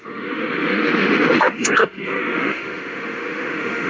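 A person's voice coming through a poor video-call connection, faint and garbled, buried in a steady noise, with a couple of sharp clicks a little under two seconds in.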